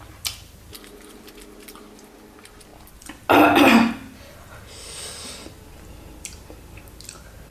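A woman coughs once, a short double burst about three seconds in. Around it are faint clicks of fingers working through rice on a plate, and a brief hiss a second later.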